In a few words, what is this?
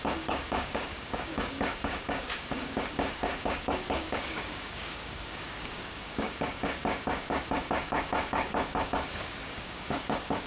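coloured pencil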